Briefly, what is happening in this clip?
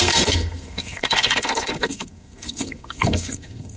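Metal parts of a bicycle headset press clinking and scraping as its threaded rod and cups are fitted through the head tube and turned by hand to press in the headset bearing cups.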